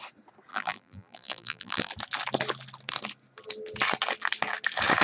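A trading card pack's wrapper crinkling and tearing as it is opened by hand, in quick irregular crackles that build from about two seconds in.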